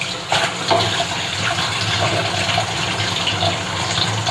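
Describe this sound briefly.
Tap water running into a kitchen sink while dishes are washed by hand, with occasional knocks and clatter of dishes against the sink.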